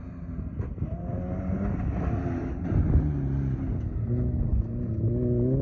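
Maruti Gypsy's four-cylinder petrol engine revving hard as the jeep climbs a dirt track and passes close by. Its pitch climbs, drops briefly about two and a half seconds in, then climbs again.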